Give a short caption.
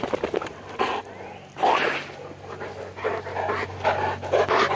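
Large black long-haired dogs panting close by, with scuffling and rustling as they move about on grass.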